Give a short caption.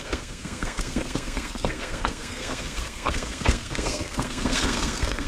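Mountain bike riding down a forest trail: tyres rolling over fallen leaves, dirt and rock, with frequent clicks and rattles from the bike.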